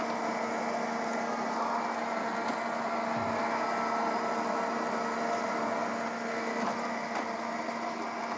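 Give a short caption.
ILIFE V3s Pro robot vacuum running on carpet: a steady motor and suction-fan hum with a few steady tones in it, about 65 dB up close.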